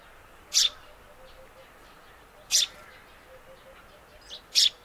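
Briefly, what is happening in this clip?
Eurasian tree sparrow chirping.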